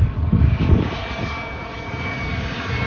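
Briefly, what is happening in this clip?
Radio-controlled model jet in flight, its engine giving a steady high-pitched whine over a low rumble.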